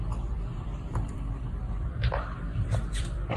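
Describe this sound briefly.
A few soft, scattered clicks and taps from handling battery charger crocodile clamps and cables.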